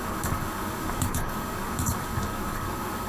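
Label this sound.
computer mouse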